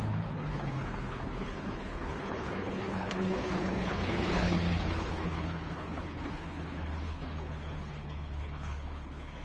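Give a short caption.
A motor vehicle passing close by on a city street.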